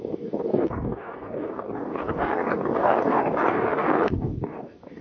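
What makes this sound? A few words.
wind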